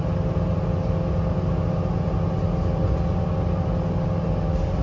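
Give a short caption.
Cabin sound of a 2010 New Flyer DE40LFA diesel-electric hybrid bus under way: a steady low drone from the Cummins ISL diesel mixed with the whine of the Allison EP40 hybrid drive, with a few light rattles.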